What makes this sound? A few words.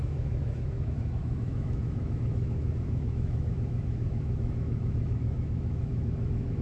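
ship engine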